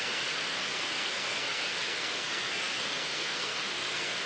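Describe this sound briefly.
A steady, even hiss, like static or rushing water.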